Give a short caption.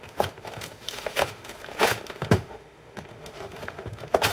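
Cardboard of a KFC chicken box being torn open by hand, with paper bags crinkling: irregular sharp crackles and rips.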